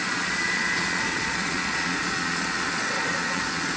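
A Thermomix motor running steadily, whipping cream with its butterfly whisk attachment, giving an even whir.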